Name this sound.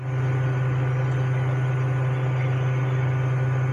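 appliance hum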